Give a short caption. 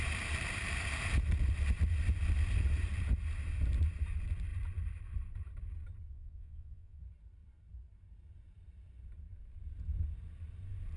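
Toyota Tacoma driving on a dirt trail, heard from a camera mounted on the outside of the truck: a steady low rumble of wind on the microphone mixed with engine and tyre noise.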